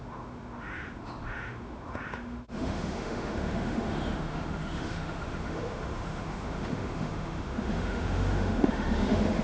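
Outdoor street ambience: a vehicle going by, its rumble growing near the end, with a few short bird calls.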